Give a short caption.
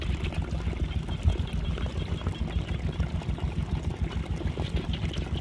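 A small engine running steadily, with water pouring or splashing over it.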